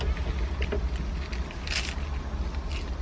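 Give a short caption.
Chewing on a crunchy hard-shell taco, with a few short crackles of the paper wrapper and sauce packet, over the steady low hum of a car idling.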